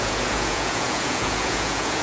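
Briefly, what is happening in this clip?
Floodwater rushing in a torrent down a street, a steady, even roar of water.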